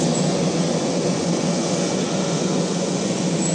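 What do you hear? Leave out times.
Passenger cars of a long circus train rolling past at close range: steady noise of steel wheels on the rails, with a steady low hum.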